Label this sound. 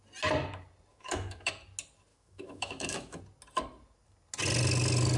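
scroll saw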